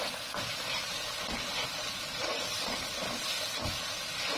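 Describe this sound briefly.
Instant noodles sizzling in a thick sauce in a speckled nonstick pan while a spatula stirs them. The spatula scrapes and knocks irregularly against the pan.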